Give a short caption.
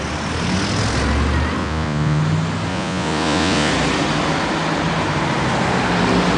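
Slow town traffic: car engines running at low speed with tyre and road noise, among them the supercharged V8 of a Mercedes-Benz SLR McLaren Stirling Moss. The engines hold a steady low note with no hard revving.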